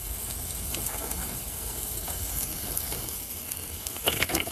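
Chicken teriyaki skewers sizzling over a charcoal grill: a steady hiss with faint crackles, and a few louder clicks near the end.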